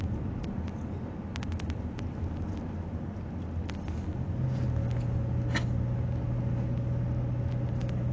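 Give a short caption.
Car engine and road noise heard from inside the cabin while driving at a steady pace.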